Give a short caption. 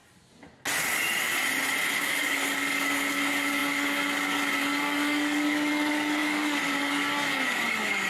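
Electric mixer grinder with a steel jar grinding dry-roasted peanuts into a coarse powder. A few light knocks as the jar and lid are set in place.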